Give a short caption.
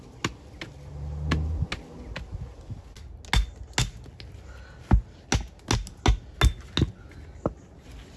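Walling stone struck with hard, sharp knocks: a few light taps.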